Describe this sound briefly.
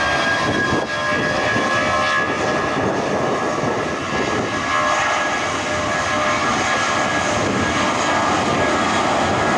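Jet airliner's turbofan engines passing.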